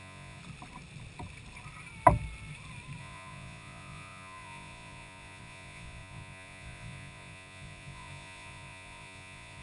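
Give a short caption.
Lady Knox Geyser erupting: a steady rushing hiss of its water-and-steam jet, broken by a few sharp knocks.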